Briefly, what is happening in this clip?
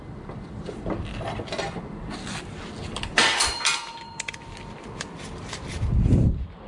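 Handling noise from gloved hands working a GFCI/AFCI circuit breaker and its wires: scattered clicks, taps and rustles of plastic and metal.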